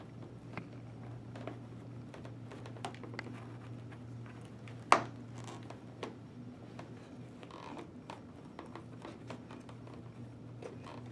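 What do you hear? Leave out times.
Press-stud snaps on the cheek pads and comfort liner of a Schuberth C3-series helmet clicking into place as the padding is pressed back in, with rustling of the padding. Three sharper snaps stand out.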